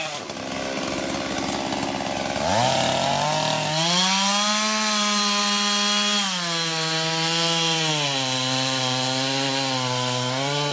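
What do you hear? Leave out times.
Gas chainsaws cutting fallen tree trunks: one saw revs high, its pitch sinking and steadying as the chain works through the wood.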